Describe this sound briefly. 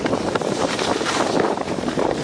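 Wind rushing over a phone's microphone during a downhill ski run, with skis hissing and scraping on the snow in frequent short rasps.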